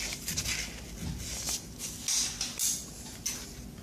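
Masking tape and card being handled: faint rustling and crackling, with three short sharp clicks between about two and three and a half seconds in.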